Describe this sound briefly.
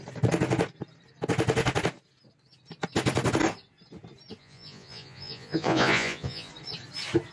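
Hammer driving nails into plywood.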